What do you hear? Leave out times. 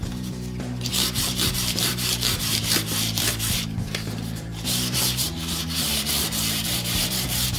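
Fine-grit sandpaper rubbed back and forth by hand over the frets of a 1965 Hofner 500/1 bass neck, polishing the fret tops after levelling and crowning.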